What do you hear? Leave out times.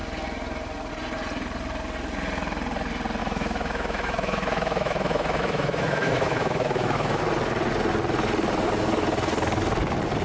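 Eurocopter EC120B Colibri helicopter hovering low and manoeuvring: its Turbomeca Arrius turboshaft and rotors run with a steady high whine over the rotor noise.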